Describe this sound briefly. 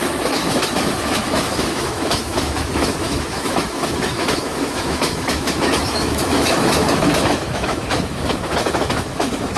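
Passenger train running, heard from the side of a carriage: a steady rumble with frequent wheel clicks over the rail joints.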